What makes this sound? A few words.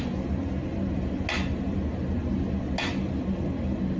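metronome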